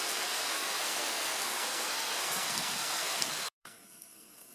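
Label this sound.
rain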